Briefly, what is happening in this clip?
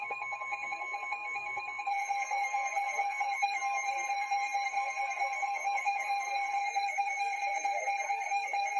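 NOAA Weather Radio emergency alert: three short warbling SAME data bursts.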